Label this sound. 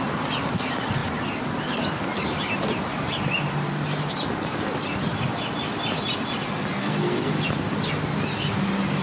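birds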